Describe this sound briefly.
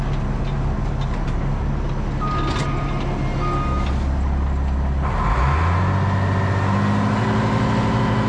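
Diesel tractor engine running steadily.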